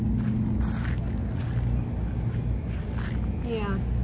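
Footsteps walking over grass and gravel, a few soft scuffs over a steady low rumble, with a short spoken "yeah" near the end.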